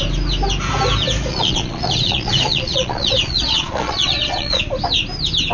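Chickens: chicks peeping rapidly and continuously in many overlapping high, falling peeps, with a hen clucking from about half a second in.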